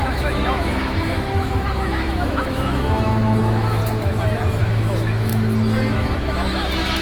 Nanjin Road, Shanghai - Sitting in a noisy district
Sitting in a noisy district, Extremely busy department store area, Quarrel between two cleaning staff, Binaural recording, Zoom H6+ Soundman OKM II